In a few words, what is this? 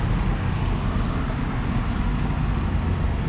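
street traffic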